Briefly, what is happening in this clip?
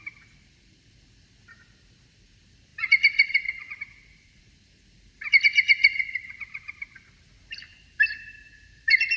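A bird calling over and over.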